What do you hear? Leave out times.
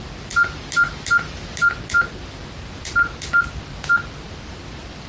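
Nokia 6700 Slide keypad tones.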